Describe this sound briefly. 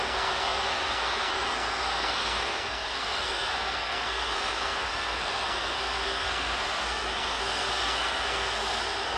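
Airbus A330 twin-engine jet airliner's engines running steadily: a loud, even rush of jet noise with a faint high whine on top.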